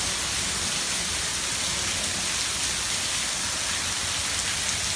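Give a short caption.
Heavy hurricane rain pouring steadily onto a screened pool enclosure and pool, an even hiss with no breaks.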